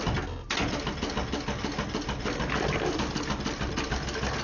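Industrial sewing machine driven by a servo motor, stitching. It starts running with a click about a second in and keeps up a steady run of stitches, with a sharp knock about three seconds in.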